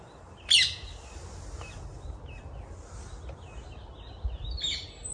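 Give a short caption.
Several woodland songbirds calling and singing: short chirps and whistles.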